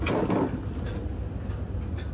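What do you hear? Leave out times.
Sheet-metal knocks and clanks from a commercial clothes dryer's drum and housing being handled during repair.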